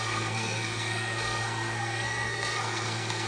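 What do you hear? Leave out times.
1997 Kirby G5 upright vacuum cleaner, which has a metal fan, running while pushed over carpet.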